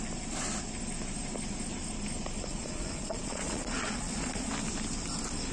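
Night insects such as crickets chirring steadily, with scattered clicks and crackles of footsteps and handling on dry leaves and twigs.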